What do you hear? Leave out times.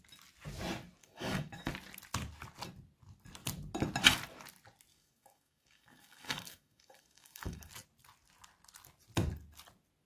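Hands squishing slime, clay and foam beads in a glass bowl.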